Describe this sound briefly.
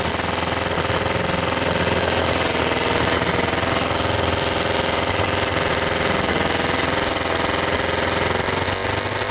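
Microcosm M12 single-cylinder model gasoline engine running steadily with a rapid firing beat.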